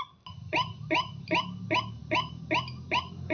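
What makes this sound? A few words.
waterhen call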